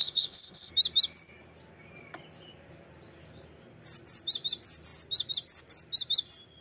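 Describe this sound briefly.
A cinereous tit (gelatik batu) singing.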